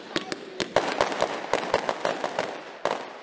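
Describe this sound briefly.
Professional aerial fireworks display.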